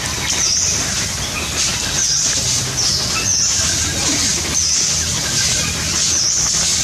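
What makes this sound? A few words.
bird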